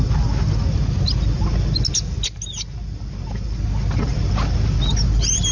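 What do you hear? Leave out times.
Young monkeys squeaking.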